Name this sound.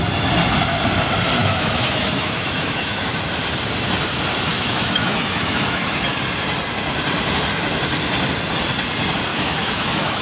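train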